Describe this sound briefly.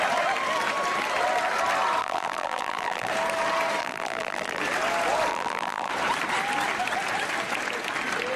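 Studio audience applauding.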